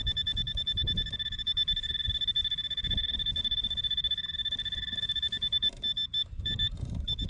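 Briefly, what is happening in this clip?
Handheld metal-detecting pinpointer probing a pile of dug soil.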